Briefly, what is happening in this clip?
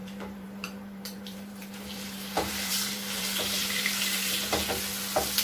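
Gongura chutney frying in oil in a kadai, sizzling while a slotted steel spoon stirs and scrapes it, with scattered clinks of the spoon on the pan.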